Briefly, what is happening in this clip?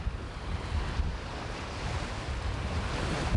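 Sea water rushing and surging along a sailing yacht's hull as it sails fast through choppy waves.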